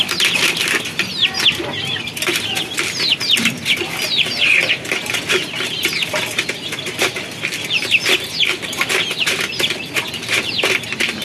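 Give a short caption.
Young chickens peeping over and over while they peck grain from a plastic feeder tray, with many quick pecking taps throughout.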